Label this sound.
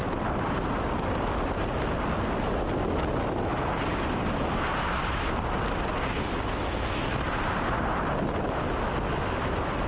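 wind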